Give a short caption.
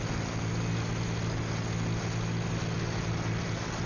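Rice combine harvester's engine running steadily, heard from on top of the machine as a loud, even hum.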